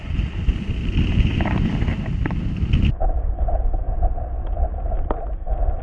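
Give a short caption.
Wind buffeting the microphone over the rush and splash of water past a Farrier 9AX trimaran's hulls as it sails fast, with scattered knocks from spray and waves striking the boat.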